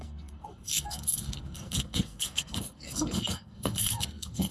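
Hammer tapping the nut on a steel concrete anchor bolt to drive it into its drilled hole: a run of sharp, irregular metallic taps and clinks.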